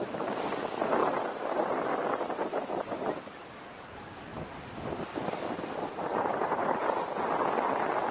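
Wind buffeting the microphone over the wash of surf on a beach, rising and falling, with a quieter lull about halfway through.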